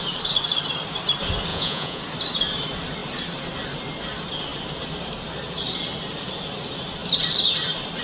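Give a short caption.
European starling singing.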